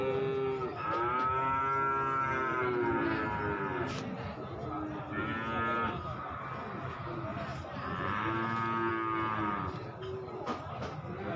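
Cattle mooing, about four long calls one after another, each rising and then falling in pitch; the second is the longest and loudest.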